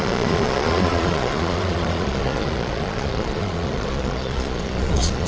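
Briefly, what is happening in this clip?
Steady rumbling road noise of a vehicle travelling along a street, with a low hum throughout.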